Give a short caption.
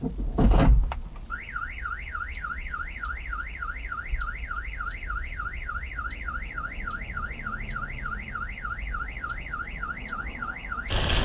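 A loud knock.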